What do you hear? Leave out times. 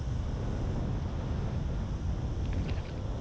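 Airflow buffeting a paraglider pilot's camera microphone in flight, a loud, steady low rumble.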